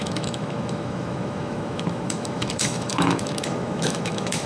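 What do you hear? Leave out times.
Small metal clicks and taps as a hex key works the head screws of a model four-stroke glow engine and the metal parts are handled. They come scattered.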